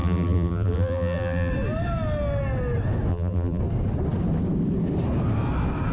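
Mine-train roller coaster running along its track with a steady loud rumble. Riders whoop in rising and falling cries from about one to three seconds in.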